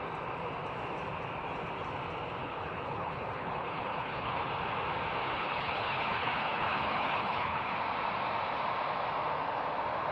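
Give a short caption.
Jet airliner engines at taxi power.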